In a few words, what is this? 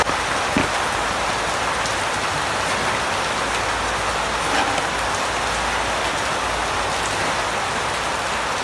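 rain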